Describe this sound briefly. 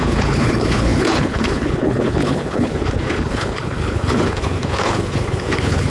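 Motor scooter engine running steadily at low riding speed, with a low hum. Several sharp knocks and rattles break in at intervals over it.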